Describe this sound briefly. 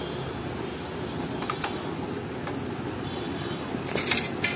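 Socket wrench and extension working a bolt on a Honda EU65is generator.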